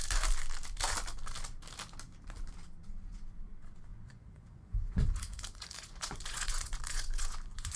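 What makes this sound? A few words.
card pack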